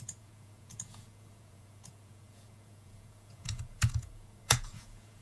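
Computer keyboard keystrokes: a few light taps, then a quick cluster of louder keystrokes about three and a half seconds in and one sharp click about four and a half seconds in.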